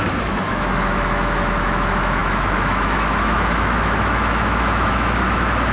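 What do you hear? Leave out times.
Cat D6H Series II crawler dozer's six-cylinder Cat 3306 diesel running steadily, heard from the operator's seat.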